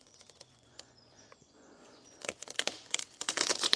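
A heavy-leaning tree giving way at its trigger cut and coming down: a few faint cracks, then a run of snapping and crackling wood that builds over the last two seconds as the trunk breaks free and falls.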